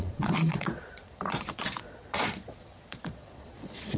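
Light clicks and taps of plastic nail swatch sticks and a gel polish bottle being picked up, handled and set down on a desk mat. There are about half a dozen short clicks in the first two and a half seconds, then only faint handling.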